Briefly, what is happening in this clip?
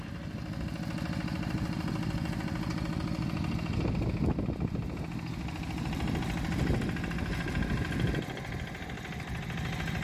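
Two-wheel hand tractor's single-cylinder diesel engine running steadily under load in a flooded rice paddy.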